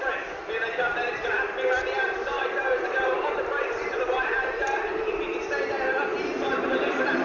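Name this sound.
race cars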